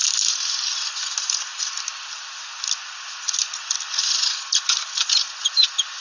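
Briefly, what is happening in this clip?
Great tits at a fat feeder.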